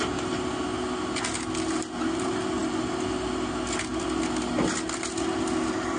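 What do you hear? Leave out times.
Heavy scrap-processing machinery running steadily: the diesel engine and hydraulics of an Al-Jon 580 car logger (portable scrap metal baler) and its grapple as scrap cars are loaded.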